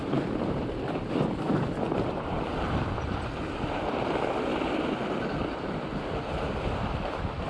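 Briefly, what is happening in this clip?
Fat bike riding over packed snow: a steady rushing noise of the wide tyres rolling on snow, with wind buffeting the microphone.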